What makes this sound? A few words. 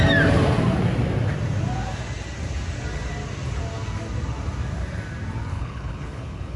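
roller coaster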